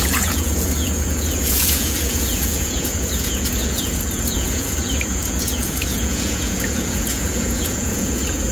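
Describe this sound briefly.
Rural outdoor ambience: a steady high insect drone with many short falling chirps over a low rumble, and a couple of faint clicks early on.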